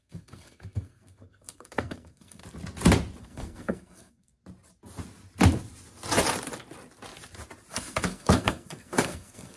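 Large corrugated cardboard shipping box being pulled open by hand: flaps wrenched back and torn, with a string of irregular cardboard thumps and rips, the loudest about 2.5 s in and several more in the second half.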